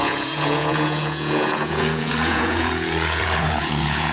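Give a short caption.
Radio-controlled helicopter flying stunts, its motor and rotor whine rising and falling in pitch as it flips and swoops past.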